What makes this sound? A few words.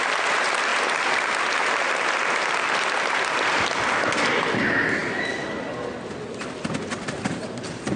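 applause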